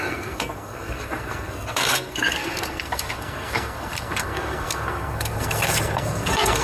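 Scattered metallic clicks, knocks and rattles from hand tools and awning hardware as the old roller tube of an LCI motorized RV awning is worked loose from its end brackets, over a steady low hum.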